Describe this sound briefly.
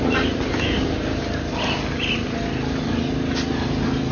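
Birds calling now and then in short chirps over a steady low hum.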